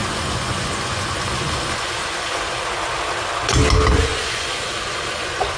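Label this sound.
boiling syrup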